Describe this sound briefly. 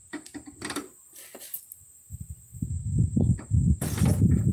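Metal clicks and rattles from a floor jack and its handle as the jack is released to lower the car.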